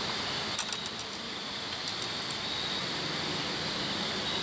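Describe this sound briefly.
Steady rushing noise of flowing river water, with scattered light clicks and knocks from handling gear, several close together in a few short clusters.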